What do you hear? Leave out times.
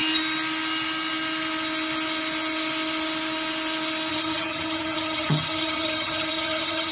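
Bosch cordless drill with a small 2–2.5 mm bit, pre-drilling pilot holes for self-tapping screws.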